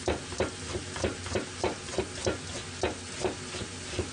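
A steel kitchen knife cutting a carrot into thin strips on a plastic cutting board, knocking down on the board about three times a second. Under it a pan of soffritto sizzles steadily on the heat.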